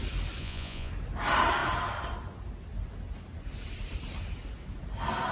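A woman's soft, airy breaths, heard three times, paced with a slow side-to-side spinal twist: breathing in to the centre and out to the side. Under them is a faint low room hum.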